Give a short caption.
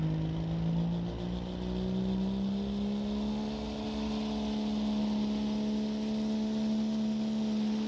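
Turbocharged Pro Stock diesel pulling truck under full throttle, hauling the sled.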